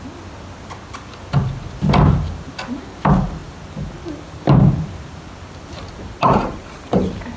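A pony's hooves knocking on a wooden loading ramp as it shifts its front feet: about six irregular knocks, the loudest about four and a half seconds in.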